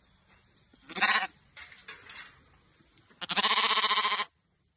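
A sheep bleating: a short loud bleat about a second in, a fainter one just after, then a longer, wavering bleat about three and a half seconds in.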